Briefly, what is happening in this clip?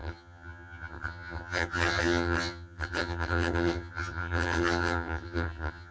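Knocks and clatter over a low rumble.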